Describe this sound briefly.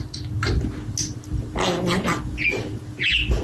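Pet budgerigar chattering quietly.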